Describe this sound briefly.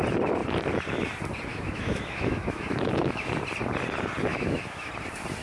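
Wind buffeting the microphone.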